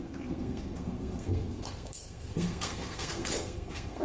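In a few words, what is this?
cat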